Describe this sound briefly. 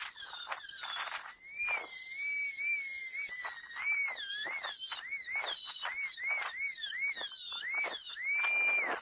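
Rotary tool with a sanding drum grinding and polishing a steel hammer head held in a vise.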